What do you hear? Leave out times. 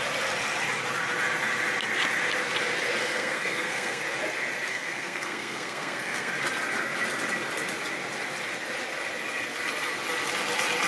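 Model railway train running on the track.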